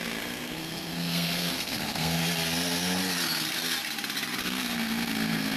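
Suzuki JR50 mini dirt bike's small two-stroke single-cylinder engine running as it is ridden, revving up and down with the throttle; the pitch climbs about two seconds in, drops back, and climbs again near the end.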